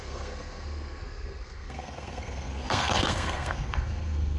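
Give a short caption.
Car tyre rolling over juice cartons, which burst with two sharp pops, over the low rumble of the slowly moving car.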